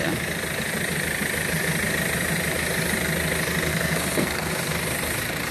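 Engine-driven water pump running steadily at a constant speed, with an even rumble, powering a hose sprayer.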